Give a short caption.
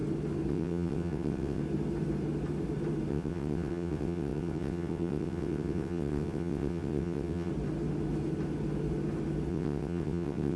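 Boeing 737 jet engines at idle heard from inside the passenger cabin while the airliner taxis after landing: a steady rumbling hum with a constant low drone that does not change.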